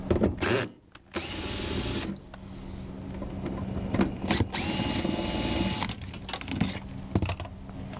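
Cordless drill-driver with a nut-driver bit backing out the screws holding an RV refrigerator's igniter, in two runs of about a second each with a steady motor whine. There are clicks of tool and metal parts being handled between and after the runs.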